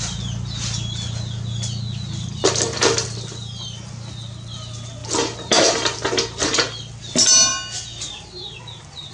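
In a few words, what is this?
cooking pot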